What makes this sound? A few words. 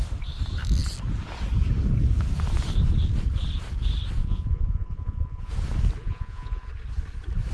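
wind noise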